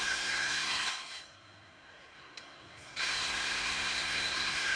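Cordless drill with a 5 mm bit running at a steady whine as it bores a 12 mm-deep hole into a cabinet door panel. It stops about a second in and starts again about two seconds later.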